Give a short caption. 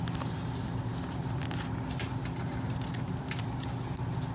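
Small clicks and rustles of a plastic fashion doll being handled as a fabric dress is worked onto it.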